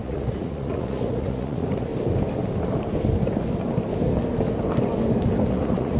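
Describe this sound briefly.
Low, uneven rumbling of handling noise on a phone microphone as the phone is carried and swung about, with a few faint ticks.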